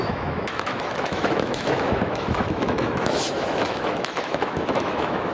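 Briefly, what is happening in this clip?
Fireworks: a dense run of crackling and sharp pops.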